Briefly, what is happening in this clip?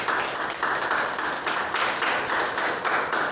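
A small group of people applauding, hands clapping steadily and continuously.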